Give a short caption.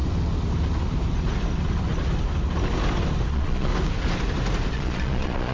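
Volkswagen Kombi van driving on a wet road: a steady low rumble of engine, tyres and wind.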